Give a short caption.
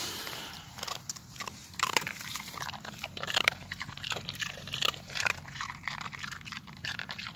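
A dog biting and chewing chunks of ice, with many quick, irregular crunches.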